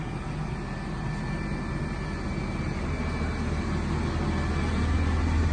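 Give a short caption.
Engine of a truck-mounted crane running steadily under load while hoisting a floating dock, a low hum that grows gradually louder.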